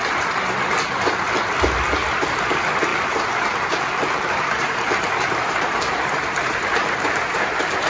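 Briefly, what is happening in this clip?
Concert audience applauding.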